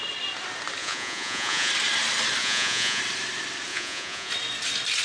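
Electric mosquito-killer racket being spark-tested with a metal tool against its charged mesh: sharp snapping sparks, a stretch of crackling hiss in the middle and a quick cluster of snaps near the end. The high-pitched whine of its voltage circuit stops about half a second in and returns near the end.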